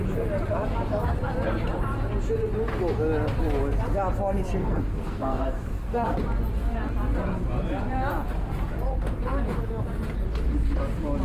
Green Market, Marktpl., Hamm, Germany - walking along stalls
walking East to West along the stalls, beginning in Oststr.
fewer stalls, fewer shoppers than other wise, every one waiting patiently in queues, chatting along…
2 April 2020, 11:40